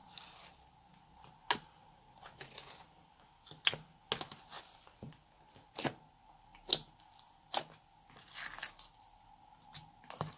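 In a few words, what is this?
slime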